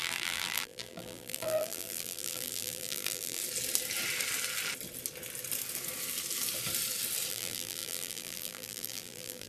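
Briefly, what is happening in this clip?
A few light clicks of a spoon in a pot of stew.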